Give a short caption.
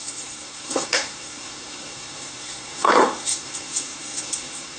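Small clicks and ticks of a balsa motor stick and its wire fitting being handled over a workbench.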